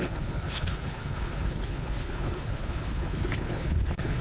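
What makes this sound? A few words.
animal chirp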